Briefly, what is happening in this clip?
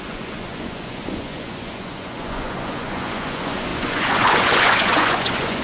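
Ocean waves washing steadily.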